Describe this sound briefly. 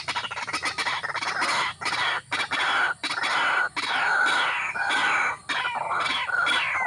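Harsh, rapidly repeated clucking calls of a waterhen, running on almost without pause.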